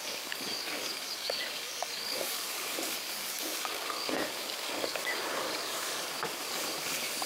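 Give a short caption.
Lion cub gnawing on the horned skull of an impala: faint, scattered crunches and sharp clicks of teeth on bone and horn.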